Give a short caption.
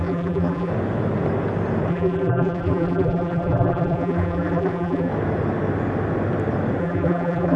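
International semi truck's diesel engine running as the rig rolls slowly across the lot, a steady drone.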